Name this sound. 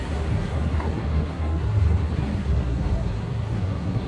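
road traffic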